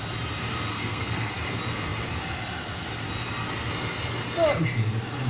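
A steady low droning hum runs under the window, with a short spoken word near the end.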